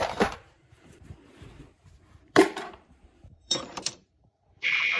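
Loose metal hardware rattling in a plastic organizer drawer as a hand rummages through it, then short separate clinks of metal cutlery being picked through. A steady pitched tone starts near the end.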